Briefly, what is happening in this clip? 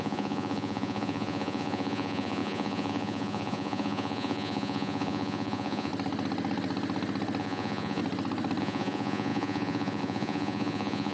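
Engine of a small wooden river boat running steadily while under way. Its pitch and loudness stay even throughout.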